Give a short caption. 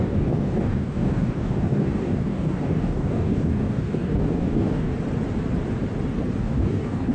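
Steady rain falling.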